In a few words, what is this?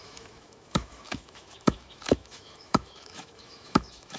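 knife in wood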